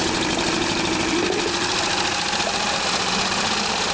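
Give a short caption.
Tohatsu MFS-3.5A 3.5 hp four-stroke single-cylinder outboard running steadily in a water-filled test barrel, its propeller churning the water.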